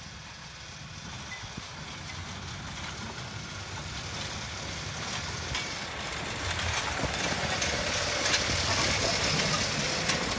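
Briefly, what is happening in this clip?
Small narrow-gauge park train approaching and passing close by: the locomotive running and the open wooden carriages rolling on the rails.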